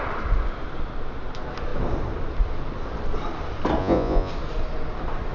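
Knocks and clunks from a plate-loaded shoulder press machine as its lever arms and 15 kg plates move under a set, heard over steady background noise.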